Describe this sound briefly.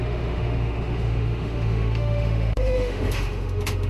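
John Deere tractor running steadily, heard from inside its cab while the front loader lifts a pair of round straw bales.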